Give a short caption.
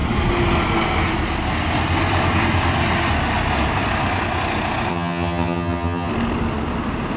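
Volvo double-decker buses running on a concrete guided busway: engine noise and tyre rumble throughout.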